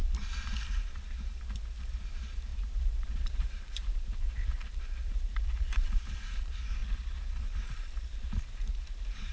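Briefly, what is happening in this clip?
Steady low rumble of wind and handling on a body-worn action camera's microphone as the wearer climbs hand over hand through a rope net, with faint voices in the background.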